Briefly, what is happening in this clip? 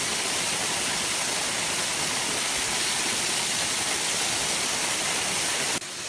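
Waterfall pouring into a rock pool: a steady, loud rush of water.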